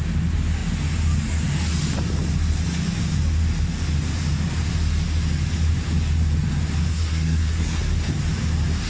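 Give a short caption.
Inter-island passenger ferry under way: a steady low engine drone under the rushing, churning water of its wake, with strong wind buffeting the microphone.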